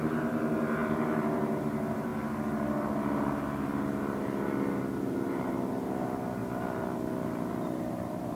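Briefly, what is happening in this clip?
Sentry 10V1T outdoor warning siren winding down after its three-minute alert signal.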